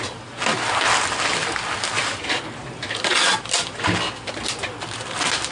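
Packing tape pulled off a pistol-grip tape gun in several short, noisy rips with sharp clicks, the loudest about two-thirds of the way through, as it is stretched tight around bubble wrap, with bubble wrap crinkling under the hands.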